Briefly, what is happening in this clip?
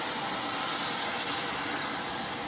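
Geothermal steam vent in a crusted hot-spring crater hissing and rushing steadily.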